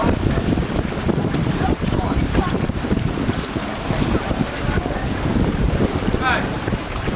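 Wind buffeting the microphone, a constant uneven low rumble, with brief snatches of voices from people close by.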